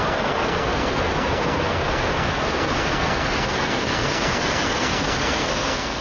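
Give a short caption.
Fast-flowing stream in spate rushing and splashing over rocks.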